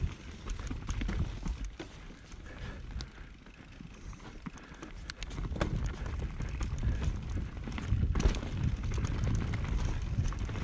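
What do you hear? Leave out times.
Mountain bike riding fast down a dirt forest trail: steady rush of wind on the camera microphone and tyres rolling over dirt, with constant clattering and knocking as the bike bounces over roots and bumps.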